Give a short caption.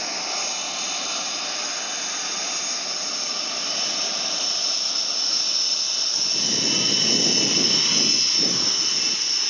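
Panavia Tornado's RB199 jet engines running on the ground: a steady high-pitched whine over a rushing hiss.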